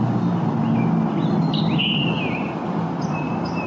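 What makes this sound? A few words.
bird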